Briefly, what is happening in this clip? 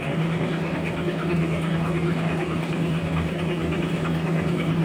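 Sawmill machinery running with a low hum.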